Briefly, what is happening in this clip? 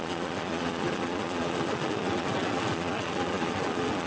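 Engines of vintage road rollers running as the machines drive slowly past one after another.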